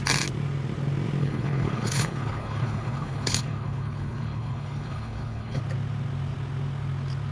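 Small welder striking three brief tack welds on a spliced steel choke-cable wire, each a short crackling burst, about half a second, two and a quarter and three seconds in, over a steady low hum. The tacks are held only an instant so the thin wire doesn't burn through.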